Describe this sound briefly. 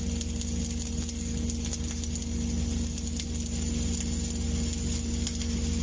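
Welding arc of an automatic orbital pipe-welding carriage, sizzling and crackling steadily as it lays a weld with wire feed and spatter, with a steady low hum underneath.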